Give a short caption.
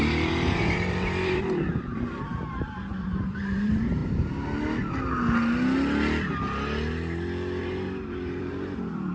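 Ford Mustang drift car sliding around a course. The engine note rises and falls over and over as the throttle is worked, with the rear tyres squealing and skidding underneath.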